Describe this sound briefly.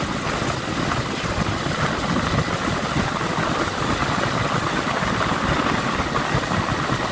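Motorcycle running steadily on the move, its engine mixed with a constant rush of wind and road noise.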